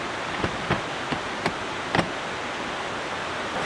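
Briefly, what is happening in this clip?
Rain falling steadily.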